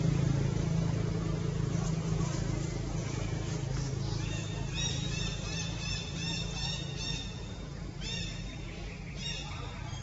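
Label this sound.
animal calls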